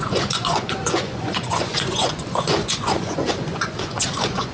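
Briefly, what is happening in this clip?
Close-miked crunching and chewing of raw salad vegetables.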